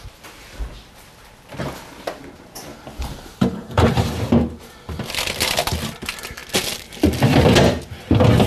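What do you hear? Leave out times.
Scattered knocks and thuds with plastic crinkling as vegetables are fetched from a refrigerator.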